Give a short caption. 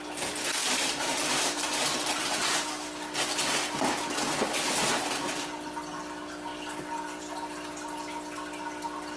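Tissue paper rustling and crinkling as a cardboard sneaker box is handled and a shoe is unwrapped.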